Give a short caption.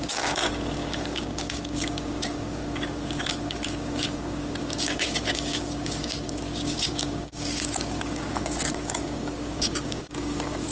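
Small scattered clicks and scrapes of LEGO Technic plastic parts being handled and pushed through holes in a board, over a steady low hum.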